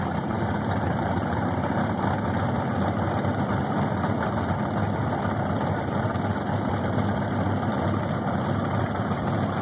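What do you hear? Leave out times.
1980 Chevrolet Monza drag car's engine idling loudly at the starting line.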